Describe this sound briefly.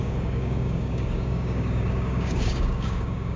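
Tractor engine running steadily under load, heard from inside the cab as a low, even drone while it pulls a row-crop cultivator.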